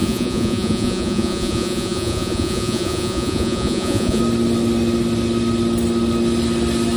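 Hydraulic metal baler's power unit (electric motor and pump) running steadily, a constant hum with two strong low tones.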